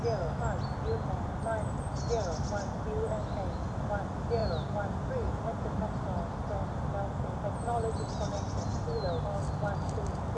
took radioscanner with myself. standing amongst the trees and listening to Vilnius airport information service.
Vilniaus apskritis, Lietuva